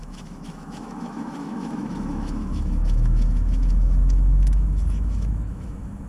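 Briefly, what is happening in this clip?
Metal clicking and clinking of a spanner working bolts on the gearbox.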